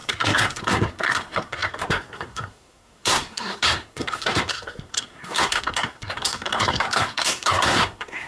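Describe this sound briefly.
Rapid clicking and clattering of an HP Photosmart C3180 inkjet printer's plastic gears and rubber-covered metal roller shafts as they are worked loose and pulled out of the printer's plastic chassis.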